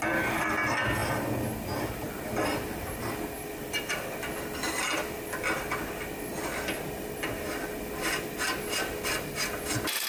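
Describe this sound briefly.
Bicycle headset parts being turned and threaded by hand on a steel frame: metal rubbing and scraping with small clicks.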